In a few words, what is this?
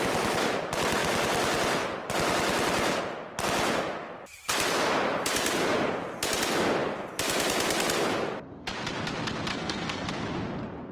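machine gun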